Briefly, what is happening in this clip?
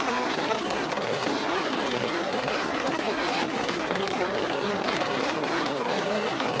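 Motorcycle cruising at about 100 km/h, heard from the rider's position. A steady, loud rush of wind on the microphone is mixed with engine and road noise.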